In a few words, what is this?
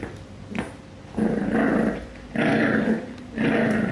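dog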